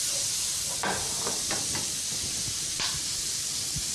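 Diced onions, garlic and ginger sizzling in oil in a frying pan, a steady hiss. A few knocks of a stirring utensil against the pan about a second in, around two seconds in, and a sharper one about three seconds in.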